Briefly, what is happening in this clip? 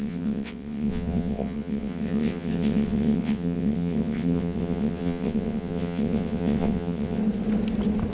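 Steady wind rush and road rumble on a camera mounted on a moving road bike, with a constant low hum, as the rider rolls along in a pack of racing cyclists.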